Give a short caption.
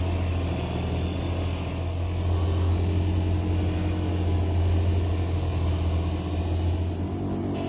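An electric power tool's motor running steadily with a low hum, having just spun up to speed.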